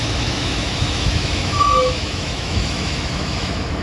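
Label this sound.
garbage truck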